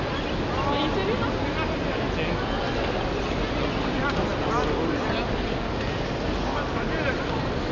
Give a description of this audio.
"Sunday walk at railway station in Paris in the time of COVID19": Soundwalk, Sunday, October 18th 2020: Paris is scarlett zone for COVID-19 pandemic. Walking in the Gare de Lyon railway station before taking the train to Turin. Start at 1:12 p.m. end at 1:44 p.m. duration 32’12”, As binaural recording is suggested headphones listening. Path is associated with synchronized GPS track recorded in the (kmz, kml, gpx) files downloadable here: For same set of recordings go to: